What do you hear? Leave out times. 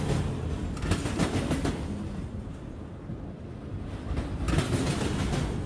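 Freight train of autorack cars rolling past: a steady rumble of steel wheels on rail.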